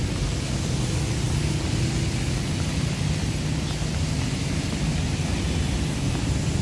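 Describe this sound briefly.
City traffic on rain-wet roads: a steady low rumble with an even hiss over it.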